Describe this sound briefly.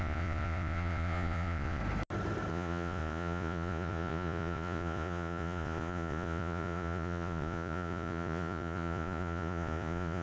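Caterpillar 3406B inline-six diesel idling cold, just after a cold start when it hasn't been run in a while, with a steady high whine over the idle.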